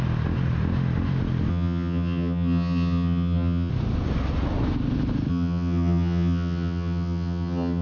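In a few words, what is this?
motorcycle engine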